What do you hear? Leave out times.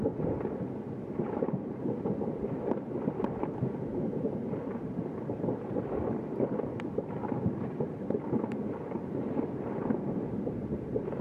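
Continuous rumble of many distant New Year fireworks bangs running together, with a dense scatter of small irregular pops and no pauses.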